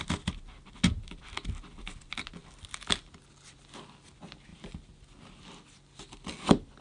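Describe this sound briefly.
A knife slicing through a raw yellow bell pepper on a cutting board. Crisp crunching comes in short bursts with brief pauses between cuts. Several cuts end in a sharp knock of the blade against the board.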